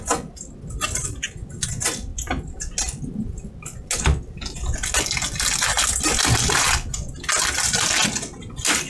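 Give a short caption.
A foil Panini Chronicles Baseball card pack being handled and torn open by hand. Small clicks and taps come first.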